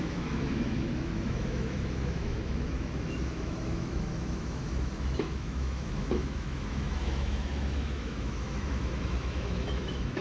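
Street traffic: a steady low vehicle rumble, with a few brief knocks.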